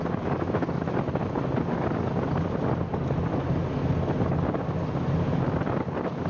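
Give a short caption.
Steady wind rushing and buffeting on the microphone, over the wash of a choppy sea.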